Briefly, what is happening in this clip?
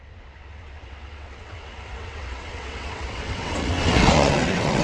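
Freightliner Class 66 diesel locomotive, its EMD two-stroke V12 engine, running light engine and passing by.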